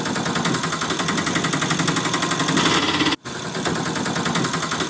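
Toy auto rickshaw's small motor and gears running with a steady, fast buzzing rattle, breaking off briefly about three and a half seconds in.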